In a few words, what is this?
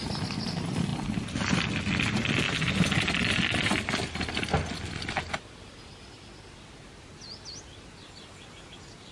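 suitcase wheels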